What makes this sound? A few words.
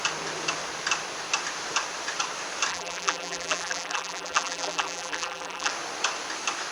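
ticking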